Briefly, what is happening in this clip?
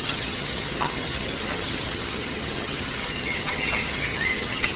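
Hot oil sizzling steadily in a pan as food fries, a continuous rain-like hiss.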